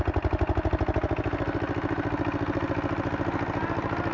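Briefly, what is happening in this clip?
Single-cylinder diesel engine of a two-wheel walking tractor (power tiller) running with a fast, even thudding beat as its lugged wheels work through wet mud.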